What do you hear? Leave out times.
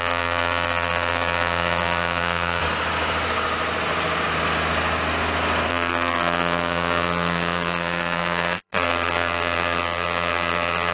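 John Deere 4055 tractor's 7.6-litre turbocharged six-cylinder diesel engine idling steadily, without revving.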